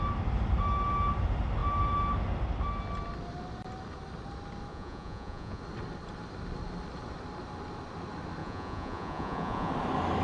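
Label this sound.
truck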